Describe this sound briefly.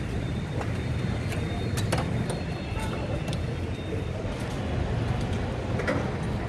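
Market street ambience: a steady low rumble of road traffic, with scattered faint clicks and knocks.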